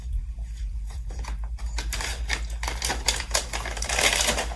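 A plastic treat pouch crinkling and rustling in the hands, busiest and loudest in the second half, after a couple of seconds of small scattered clicks.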